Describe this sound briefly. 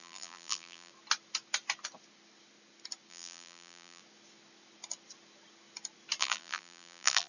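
Typing on a computer keyboard in irregular bursts of keystrokes.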